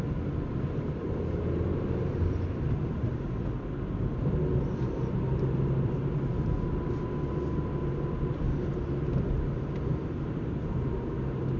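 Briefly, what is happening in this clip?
Car driving: steady engine and road rumble.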